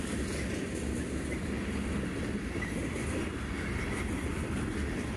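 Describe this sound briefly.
Diesel freight locomotive approaching and passing close by.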